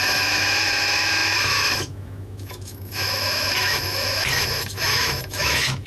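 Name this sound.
RC excavator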